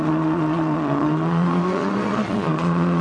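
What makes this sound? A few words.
rally car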